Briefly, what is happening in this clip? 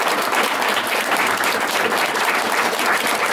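Audience applauding: sustained, even clapping from a roomful of seated listeners.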